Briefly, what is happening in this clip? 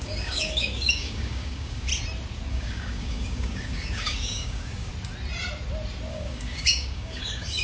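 Birds calling.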